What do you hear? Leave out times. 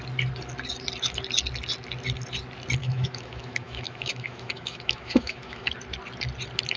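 Three cats chewing chicken adobo and liver close to the microphone: a steady run of soft, wet clicks and smacks.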